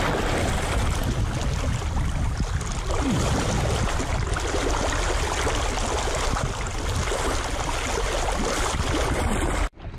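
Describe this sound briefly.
Sea water rushing and splashing around a camera dragged through the water by a person towed behind a sailboat, a steady churning hiss.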